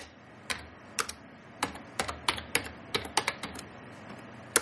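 Keystrokes on a computer keyboard: a string of separate key clicks at an uneven pace, with one louder keystroke near the end.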